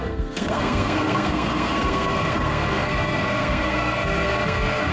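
After a short plastic clatter, a countertop food processor's motor starts about half a second in and runs steadily with a whine, chopping chickpeas, garlic and tahini into a coarse paste.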